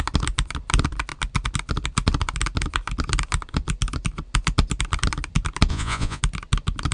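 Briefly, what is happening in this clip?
Stock, unmodded GAS67 mechanical keyboard with Akko Starfish switches and Terra PBT dye-sub keycaps being typed on steadily: a fast, continuous run of keystroke clacks.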